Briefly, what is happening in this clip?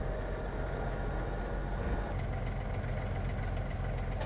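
Case IH Magnum tractor's diesel engine running as the tractor reverses up to a manure wagon hitch.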